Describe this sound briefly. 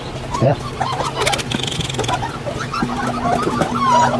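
European Doberman puppies whining and yelping in many short, high squeaks.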